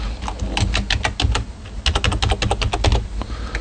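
Computer keyboard typing a password: two quick runs of keystrokes, the first starting about half a second in and the second about two seconds in.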